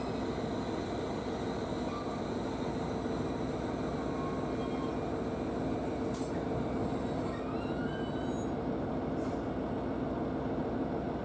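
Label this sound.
electric train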